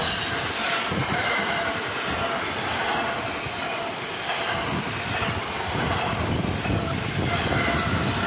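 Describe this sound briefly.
A freight train of flat wagons carrying lorry trailers passing close at speed: a steady loud rumble of wheels on the rails, with rapid clatter and faint high squealing from the wheels.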